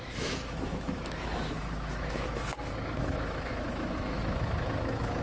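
SUV engine idling with a steady low hum, and one sharp click a little under three seconds in.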